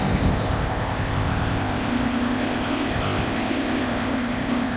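Hino 500 truck's diesel engine running at low speed as the truck creeps along, its note rising a little about two seconds in and easing back about four seconds in, over steady engine rumble.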